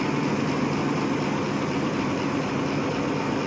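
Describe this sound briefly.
High-speed four-lane napkin paper making machine running.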